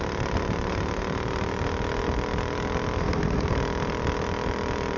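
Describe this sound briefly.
Racing kart engine running hard on a dirt oval, its pitch slowly rising and falling through the laps.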